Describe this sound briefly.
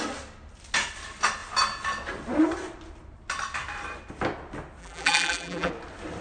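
Unpacking a flat-pack garment rack: the cardboard box and plastic-wrapped metal poles being handled, with irregular rustling and scattered knocks and clinks of the metal parts.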